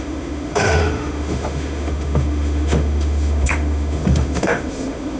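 Plastic vegetable oil bottle being handled and its screw cap twisted off: one sharp click about a second in, then a few lighter clicks. A steady low hum runs underneath.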